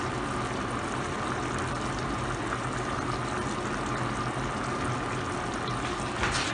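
A pot of chicken stew simmering on a gas stove, a steady bubbling hiss.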